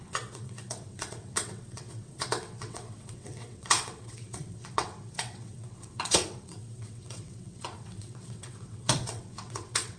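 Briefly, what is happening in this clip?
Irregular small metallic clicks and taps of a screwdriver working the set screw under a towel bar's metal bracket, retightening it; a few clicks stand out louder. A steady low hum runs underneath.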